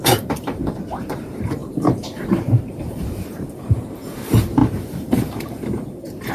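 Irregular knocks, taps and rustles of things being handled on a small boat, a few sharper knocks standing out among softer rustling.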